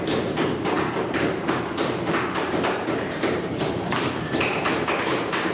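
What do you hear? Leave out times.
Meat-processing workroom at work: a steady rushing noise with frequent knocks and thuds from handling and cutting carcasses.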